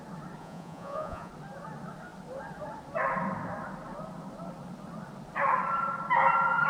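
A pack of deer hounds baying in chorus while running a deer. It starts faint, then several voices join about three and a half seconds in, and the chorus grows louder again about five and a half seconds in.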